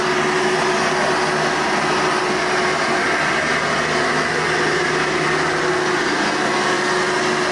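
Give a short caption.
Red Hoover Encore Supreme upright vacuum cleaner running steadily while pushed over carpet, a continuous motor hum.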